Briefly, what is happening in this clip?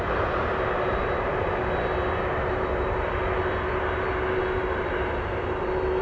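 Jet airliner engines running steadily at low power: an even roar with a steady hum-like tone, with no change in level.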